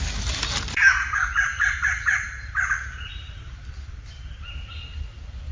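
Leaf litter rustling, then a bird calls a quick run of seven or eight harsh repeated notes over about a second and a half, followed by a few fainter, higher bird notes.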